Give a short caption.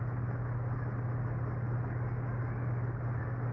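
Steady low hum over a constant background hiss, unchanging throughout, with no speech.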